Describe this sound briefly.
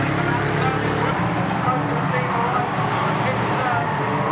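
Several banger racing cars' engines running hard together on the track, with tyres skidding and a few sharp bangs as cars hit one another.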